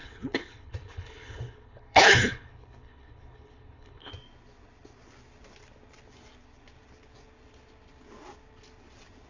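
A single loud cough about two seconds in, after a few lighter handling noises as a handbag is opened and handled.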